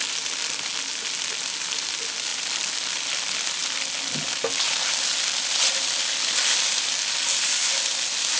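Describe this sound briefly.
Diced tofu, carrot and spring onion sizzling in oil in a steel wok, a steady high hiss.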